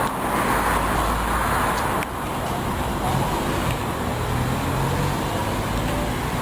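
Steady street traffic noise with a low, even motor hum underneath.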